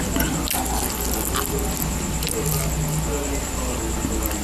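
Close-miked eating sounds of a man chewing pancit bihon rice noodles, with a few sharp clicks. The loudest click comes less than a second in and another about two and a half seconds in.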